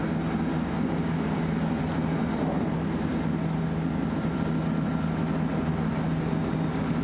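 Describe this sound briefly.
JR Kyushu 813 series electric train running at about 110 km/h, heard from the driver's cab: a steady rumble of wheels on rail with a motor hum.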